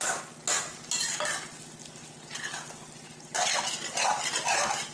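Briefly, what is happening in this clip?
Wooden spatula stirring thick ridged gourd curry in a steel kadai.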